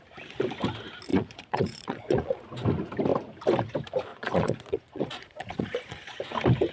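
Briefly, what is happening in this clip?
Irregular knocks, scrapes and handling noise from a spinning rod and reel being worked against a hooked big tuna in a small boat, with no steady rhythm.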